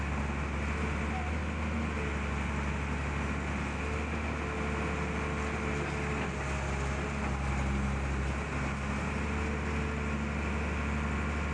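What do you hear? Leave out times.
Mitsubishi excavator's diesel engine running steadily under working load.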